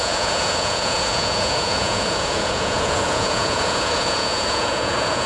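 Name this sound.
jet engine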